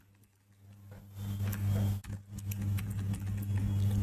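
Computer keyboard keys clicking as code is typed, a few scattered keystrokes. A steady low hum sets in about one and a half seconds in and runs under them.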